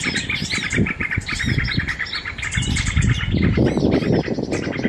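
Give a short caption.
Small songbirds chirping and calling all the way through, with several short bursts of wing flapping from a bird caught on a lime stick.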